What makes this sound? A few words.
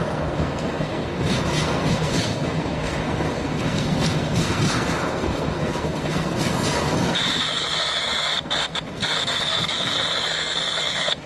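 freight train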